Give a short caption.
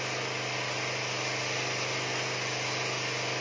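Welding machine running with a steady low electrical hum while a weld is being made, heating the steel sheet.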